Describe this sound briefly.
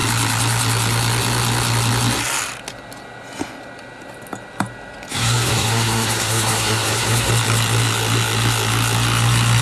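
Electric toothbrush running with a steady buzz as its head scrubs a circuit board clean.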